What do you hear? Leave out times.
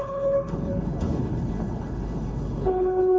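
Low rumble of engines inside a ferry's vehicle deck.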